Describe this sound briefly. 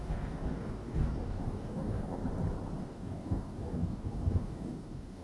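Thunderstorm.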